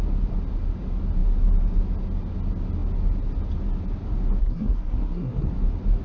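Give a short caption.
Steady low rumble of a car driving at about 50 km/h, heard inside the cabin: road and tyre noise with the engine underneath, no sudden events.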